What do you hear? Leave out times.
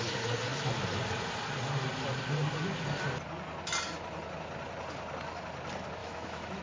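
A BK 117 helicopter's turbine and rotor running steadily and loudly.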